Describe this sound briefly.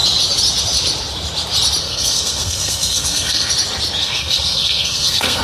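Birds singing and chirping continuously, a dense chorus of overlapping high-pitched calls.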